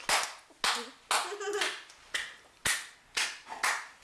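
Hands clapping: about eight sharp claps at an even pace, roughly two a second.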